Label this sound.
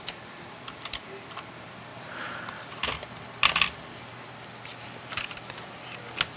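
handling clicks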